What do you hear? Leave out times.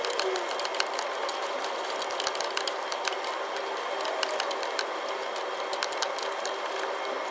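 Quick, irregular clicking as the crankshaft of a Toyota Hilux 2.5 2KD-FTV diesel is turned over by hand with a 22 mm socket wrench, over a faint steady hum. This is the hand check that the timing marks come back into line after a new timing belt is fitted.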